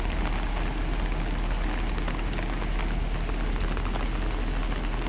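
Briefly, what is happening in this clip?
Drizzle falling on a village lane and its surfaces: a steady patter of many small raindrops, with a low rumble underneath.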